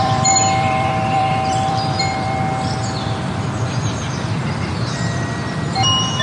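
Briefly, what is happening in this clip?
Wind chimes ringing.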